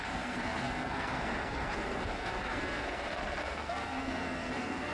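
Heavily loaded semi-truck's engine running steadily under load as it pulls its trailer up a dirt slope, with a single knock about a second in.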